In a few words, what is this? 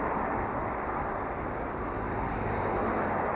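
wind noise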